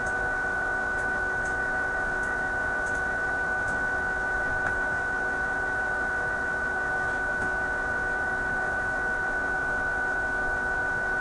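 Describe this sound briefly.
Spindle motor of a hobby CNC router running at a constant speed with a steady high whine while the machine sits idle and does not cut. Faint scattered high ticks are heard now and then.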